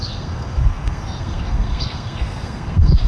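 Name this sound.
bird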